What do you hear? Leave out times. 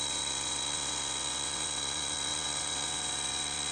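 Airbrush compressor running with a steady, even hum.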